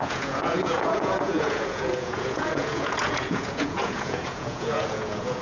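Knuckles knocking several times on a glass door in the first second or so, followed by a few scattered clicks of the door being handled and slid open, over faint background voices.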